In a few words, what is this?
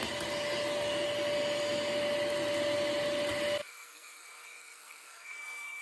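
vacuum cleaner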